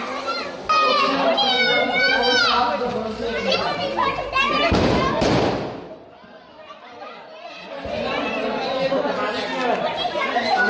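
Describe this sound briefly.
Children's excited high voices.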